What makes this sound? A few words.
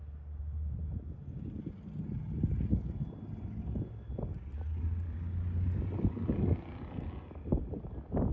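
ship engine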